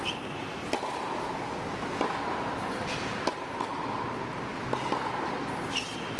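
Tennis balls struck by rackets and bouncing on a hard court during a baseline rally: about five sharp pops, roughly one every second and a half, over steady background noise.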